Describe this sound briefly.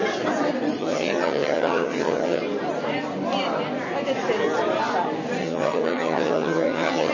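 Chatter of a roomful of people talking at once: many overlapping conversations in a steady hubbub, with no single voice standing out.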